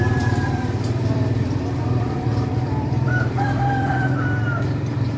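Roosters crowing, one long crow at the start and another about three seconds in, over a steady low hum.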